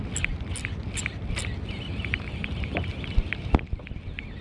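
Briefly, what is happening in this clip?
Aboard a small fishing boat at sea: a steady low rumble.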